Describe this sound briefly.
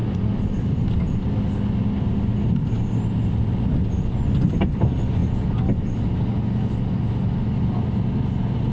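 Onboard sound of a 2014 Mercedes-Benz Citaro C2 K city bus, its OM936 six-cylinder diesel running with a steady low hum, with scattered rattles and knocks from the body.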